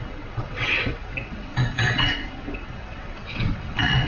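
Knife and fork clinking and scraping against a dinner plate while cutting meat: a few scattered sharp taps, with a quick run of them near the end.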